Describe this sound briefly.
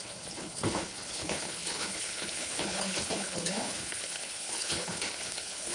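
Sweet corn, onion, coriander and mint sizzling in oil in a pressure cooker.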